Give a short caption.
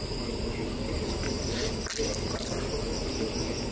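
Crickets chirping steadily in the night.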